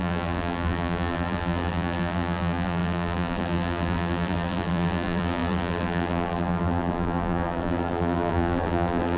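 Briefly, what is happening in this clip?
Tugboat's diesel engines running steadily: a constant low hum under a loud, even rushing noise.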